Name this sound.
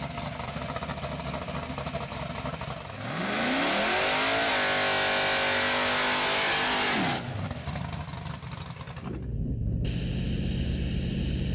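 car engine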